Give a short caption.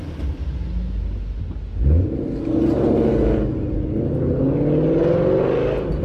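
2012 Ford Mustang GT's 5.0 Coyote V8 with a manual gearbox, breathing through Borla long-tube headers, off-road X-pipe, ATAK axle-back and resonator delete.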